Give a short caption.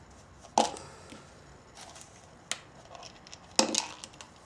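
Irregular clicks and knocks of small metal parts of a Victor phonograph's electric motor, such as the governor, brake and spindle, being handled and set down.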